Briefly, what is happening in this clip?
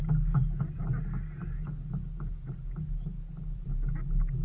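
A small boat's motor runs at low speed as the skiff moves.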